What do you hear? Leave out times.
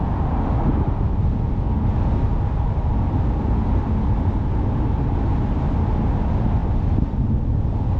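Car driving on a road: steady tyre and road noise with engine hum.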